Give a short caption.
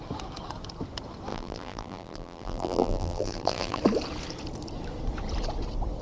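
Kayak being paddled: steady low water noise around the hull with soft sloshing, and a few light clicks and knocks scattered through it.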